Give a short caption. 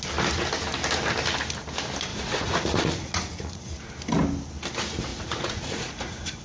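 Wood fire crackling in the open firebox of a wood-burning stove as softwood kindling and logs catch.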